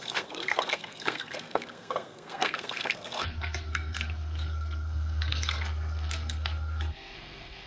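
Water splashing as hands wash a small dog in a plastic basin of soapy water, then a shower head spraying water onto the dog, with a steady low hum under the spray.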